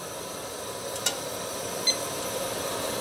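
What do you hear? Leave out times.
Gas camp-stove burner hissing steadily.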